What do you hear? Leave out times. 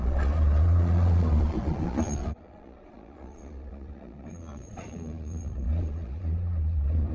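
CNG Autocar ACX recycling truck with a Heil Rapid Rail automated side-loading arm working: a steady low engine and hydraulic hum with scattered clanks.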